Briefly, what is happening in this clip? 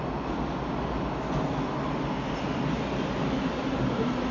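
Toronto subway train (Bombardier T1) pulling into an underground station: loud rumble of wheels on rail, with a falling whine from the drive as it slows.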